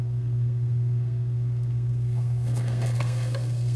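A steady low hum, with a few faint soft handling sounds and ticks just past the middle.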